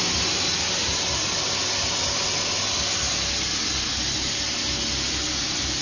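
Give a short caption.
Electric air pump blowing air through a hose into the low-pressure inflatable floor of a PVC boat: a steady rushing hiss with a thin high whine.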